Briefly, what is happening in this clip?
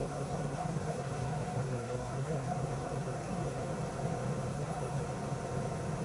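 Gas-fired furnace running with a steady hum, its inducer motor going and its burners lit.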